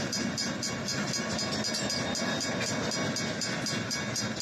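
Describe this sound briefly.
Two WCH mechanical crossing bells ringing in a fast, even beat over the rumble and clatter of a freight train's covered hopper cars rolling through the crossing.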